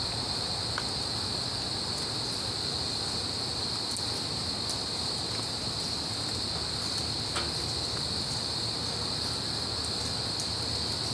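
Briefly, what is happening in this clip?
Steady, high-pitched insect chorus in the woods. A few faint clicks are scattered through it.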